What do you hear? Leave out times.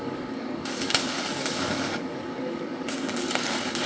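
Stick (arc) welding.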